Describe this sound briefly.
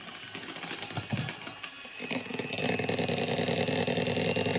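Electric hand mixer running steadily, beating a mixture in a bowl. It runs in two long stretches with a quieter gap between them.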